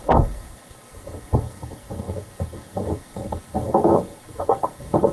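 A sharp knock inside a parked car's cabin, then a scatter of softer irregular knocks and clicks, heaviest near the end.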